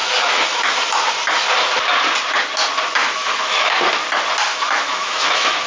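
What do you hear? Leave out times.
Table tennis drill with an iPong Master V300 ball robot: a rapid, continuous stream of ping-pong ball clicks as balls are fed, bounce on the table, are struck backhand with a paddle and land in the catch net, hit after hit. A faint steady whir runs underneath.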